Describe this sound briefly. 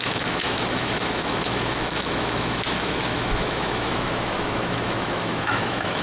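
Egg-dipped ham-and-cheese sandwich sizzling as it fries in butter in a nonstick pan. Scattered clicks and scrapes of a spatula and fork against the pan come through as the sandwich is turned on its sides.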